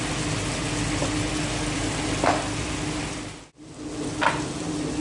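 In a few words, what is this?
rolling pin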